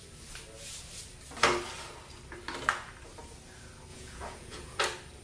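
Handling noises from a CRT television's exposed chassis board and wiring: a few short, separate knocks and clicks, the loudest about two seconds in, with another pair near the end.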